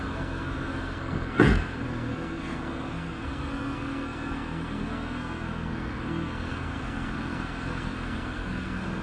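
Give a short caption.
Motorcycle engine running while riding through city streets, its pitch stepping up and down with the throttle, over road and wind noise.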